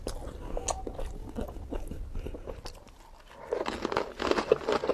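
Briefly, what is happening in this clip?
Close-miked eating sounds.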